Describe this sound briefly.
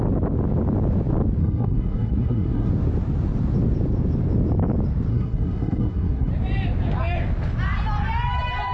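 Wind buffeting the microphone with a loud, steady rumble as a downhill bicycle speeds down a village path.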